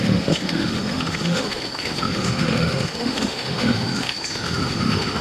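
A litter of young piglets grunting and chewing as they eat feed pellets off the ground, with many quick crunching clicks among the grunts.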